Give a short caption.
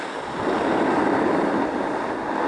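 Skis scraping and hissing over groomed snow, swelling and fading with each turn, with wind rushing over the microphone.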